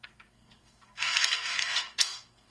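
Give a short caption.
Knockoff pipe clamp being worked along a metal pipe.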